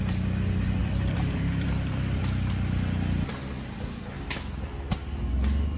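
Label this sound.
jeep engine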